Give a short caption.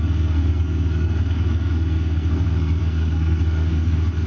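Van's RV-4 light aircraft's piston engine and propeller droning steadily in cruise flight, heard inside the closed cockpit.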